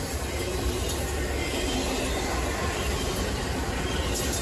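Double-stack intermodal container freight train rolling past: a steady rumble of its wheels on the rails.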